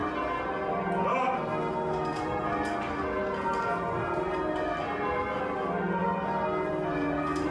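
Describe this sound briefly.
Tower bells being rung in changes.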